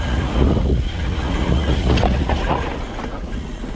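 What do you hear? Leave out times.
Cannondale Scalpel mountain bike rolling fast down a dirt singletrack: a continuous rumble of tyres on the trail and wind buffeting the microphone, with a couple of sharp knocks from the bike.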